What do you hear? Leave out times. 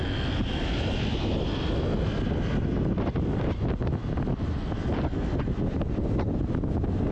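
Steady wind rush on the microphone of a motorcycle moving at speed, with the bike's running and road noise beneath it.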